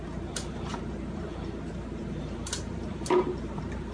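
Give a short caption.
Wooden mold pieces being handled and pressed together around a wad of hot HDPE plastic: a few faint clicks.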